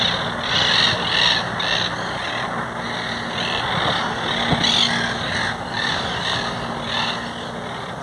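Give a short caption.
A flock of monk parakeets chattering: shrill, harsh calls in irregular bursts.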